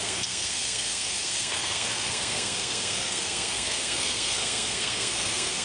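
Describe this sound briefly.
Steady rushing hiss of coolant water spraying and splashing over the tube at a tube mill's induction welding coil, with the mill running underneath.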